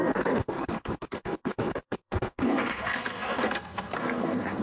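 Skateboard wheels rolling over rough asphalt and the board grinding along a low, flat metal rail, with knocks from the board. About half a second in, the sound breaks up into a string of short gaps before the rolling resumes.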